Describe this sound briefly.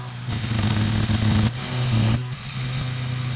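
Benchtop milling machine cutting a set-screw slot into a case-hardened steel shaft: the motor hums steadily while the cutting noise rises and falls as the cut is fed.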